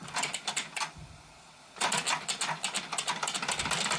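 Wilesco D20 toy steam engine being started by hand: a few clicks as the flywheel is flicked, then about two seconds in its double-acting brass cylinder catches and runs with a fast, rapid clatter of exhaust chuffs, on a boiler that has not yet built up much pressure.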